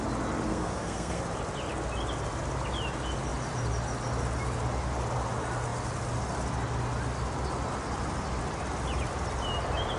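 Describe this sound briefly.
Meadow nature ambience: a steady low rushing noise with small clusters of high, quick bird chirps and twitters scattered through it.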